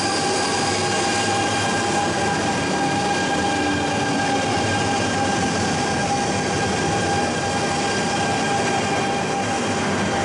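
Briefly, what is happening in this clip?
E926 'East i' Shinkansen inspection train pulling in to a stop.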